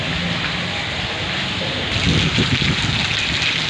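Steady rain falling on wet ground and standing water, with a faint low hum under it at first. About halfway through, the rain becomes louder and brighter.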